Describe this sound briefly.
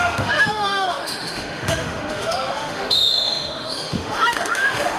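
Basketball game in a reverberant school gym: the ball bouncing on the hardwood court and sneakers moving amid spectators' chatter and shouts.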